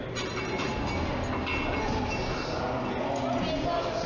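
Steady background ambience of an indoor climbing gym: indistinct voices and general room noise, with a few faint clicks.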